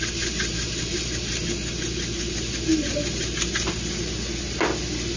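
Steady low hum of room noise, with faint rattling shakes of a black pepper shaker early on and again shortly before four seconds in. There is one sharp click near the end.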